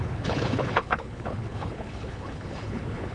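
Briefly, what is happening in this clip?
Steady low rush of water and wind around a Catalina 27 sailboat under way.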